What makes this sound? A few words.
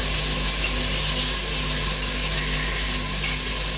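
frying meat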